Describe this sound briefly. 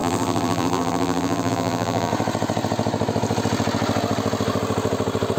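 Single-cylinder diesel engine of a two-wheel power tiller running steadily under load while ploughing a flooded paddy field.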